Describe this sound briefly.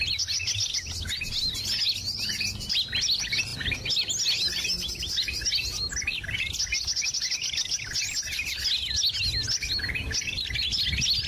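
Bird-trapping lure recording (suara pikat) aimed at greater green leafbirds: a dense, unbroken chorus of many small songbirds chattering, chirping and breaking into fast buzzy trills, all overlapping.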